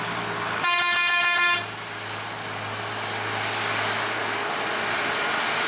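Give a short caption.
Heavy diesel bus and truck engines labouring up a steep mountain road.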